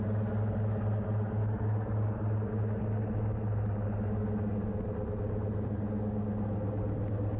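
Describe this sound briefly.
A passenger ferry's engines running steadily under way, a loud, even, low drone with a constant hum.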